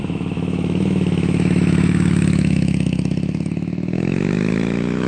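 Motorcycle engine running, swelling in level about one and a half seconds in, then revving with a rising pitch near the end.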